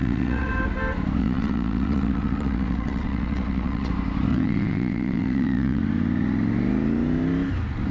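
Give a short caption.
Triumph Tiger 900's three-cylinder engine through a Scorpion aftermarket exhaust, heard from the rider's seat: the revs climb and fall again and again as the bike accelerates, shifts and rolls off.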